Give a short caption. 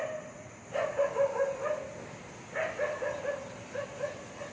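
A dog barking, in several quick runs of short barks with a pause between runs.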